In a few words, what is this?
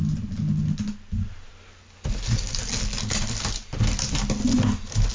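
packaging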